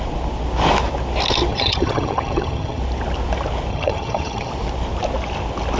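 Steady low rumble of wind on the microphone, with a few short clicks and rustles from the fly rod, reel and line being handled.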